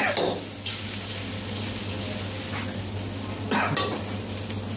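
Oil sizzling in a steel wok while a metal ladle stirs and scrapes through small browned bits. The ladle knocks against the wok a few times in the first half-second and twice again near four seconds in.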